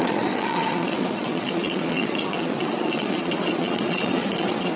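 Metal spoon stirring sugar into milk in a glass bowl, with many light, irregular clinks and scrapes of the spoon against the glass.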